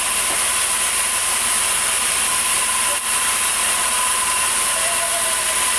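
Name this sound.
band saw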